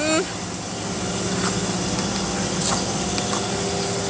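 Steady low drone of a running vehicle engine, even in pitch and level, with a woman's voice briefly at the very start.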